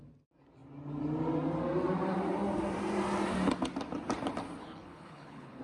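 A vintage car's engine accelerating away, its revs rising steadily. A few sharp cracks come just before the four-second mark, then the sound fades as the car moves off.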